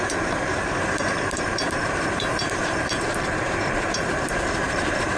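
Steady hiss of cooking oil warming in a pan on a portable gas canister stove, with scattered small crackles and ticks.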